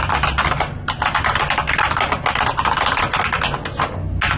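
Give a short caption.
Typing on a Corsair Vengeance K70 mechanical keyboard with tactile Cherry MX Brown switches: rapid runs of keystrokes, broken by a few short pauses.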